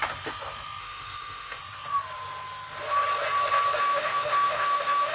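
LG EC290W VHS deck rewinding a head-cleaning cassette: a steady motor whine that dips in pitch about one and a half seconds in, then comes back louder with a rushing hiss, and drops away near the end.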